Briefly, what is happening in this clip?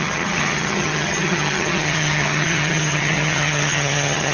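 Diesel pulling truck's engine at full throttle under load during a pull, a loud steady drone with a high whistle over it; the pitch holds.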